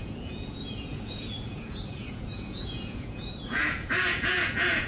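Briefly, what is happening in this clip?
Birds calling outdoors: small birds chirping and twittering throughout.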